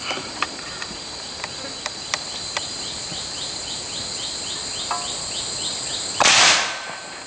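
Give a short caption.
Insects buzzing steadily in a high drone, with scattered small clicks.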